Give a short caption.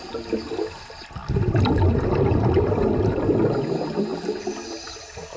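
Scuba regulator exhaust bubbles heard underwater: a diver's exhalations come out as long bubbling rushes, six of them, each starting suddenly and fading.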